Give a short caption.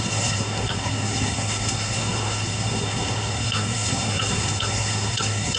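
Egg burgers frying on a multi-cup griddle pan.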